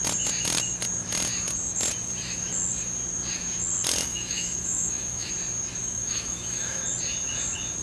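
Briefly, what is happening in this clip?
Night insects trilling and chirping.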